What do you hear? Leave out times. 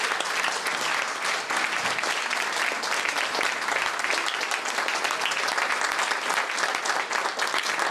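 Audience applauding steadily, a dense patter of many hands clapping, with voices mixed in.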